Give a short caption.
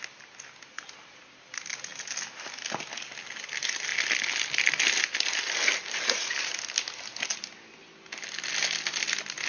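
Clear plastic shrink-wrap crinkling as a boxed tool is handled and unwrapped, in long bursts with short pauses between them.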